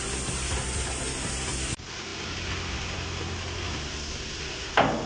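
Steady hiss of workshop background noise, which drops abruptly about one and a half seconds in. Two short metallic clinks follow about four and a half seconds in, from hand work on the car's steering tie rod during a toe alignment adjustment.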